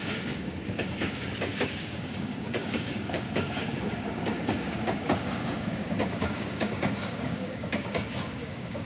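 1-Up Khyber Mail passenger coaches passing at speed, with a continuous rumbling wheel-and-track sound and a repeated clickety-clack as the wheels cross the rail joints.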